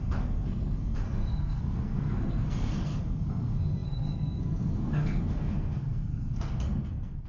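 Genie 1.25 HP belt-drive garage door opener running as the steel sectional door rolls up its tracks: a steady rumble with occasional clicks and rattles. It winds down near the end as the door reaches its newly set up limit.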